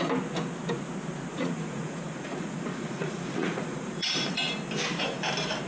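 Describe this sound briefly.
Flat steel plates clinking and clanking against a steel welding table as they are handled and set down.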